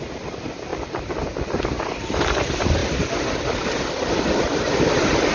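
Ocean surf breaking and washing up a sandy beach, swelling louder about two seconds in, with wind rumbling on the microphone.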